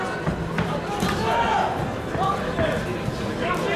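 Indistinct shouting from the boxer's corner and the crowd, with a few dull thuds from the boxing ring.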